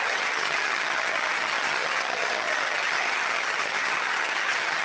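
Audience applauding loudly and steadily, with a few voices calling out over the clapping.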